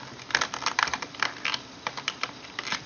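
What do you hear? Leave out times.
LEGO plastic parts clicking and snapping under fingers as a cupboard door piece is pressed into a brick cabinet.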